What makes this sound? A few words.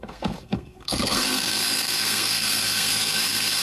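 cordless ratchet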